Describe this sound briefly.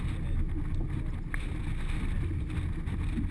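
Wind buffeting the microphone over water slapping against a small boat's hull, a steady low rumble with a few faint clicks.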